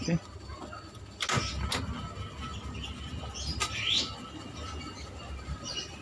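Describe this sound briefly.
Single-burner gas stove being lit.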